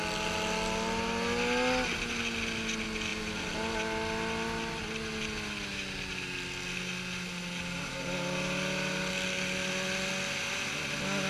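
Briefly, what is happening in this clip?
Sportbike engine at speed, its pitch rising and falling as the rider works the throttle and gears through the curves.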